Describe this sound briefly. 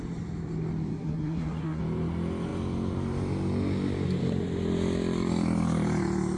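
Quarter midget race car's single-cylinder Briggs & Stratton Animal engine running hard as it laps, its pitch rising and falling in a repeating cycle as it comes round and goes away again.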